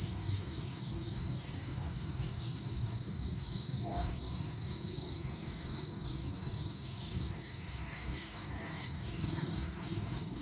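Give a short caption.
A dense, steady, high-pitched insect chorus that never lets up, over a low outdoor rumble.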